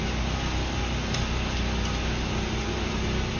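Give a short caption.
Steady engine hum of portable generators running nearby during a power outage.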